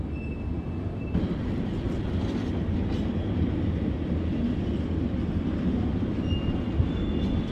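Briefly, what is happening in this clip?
Container freight wagons rolling slowly over yard track, with short high wheel squeals now and then.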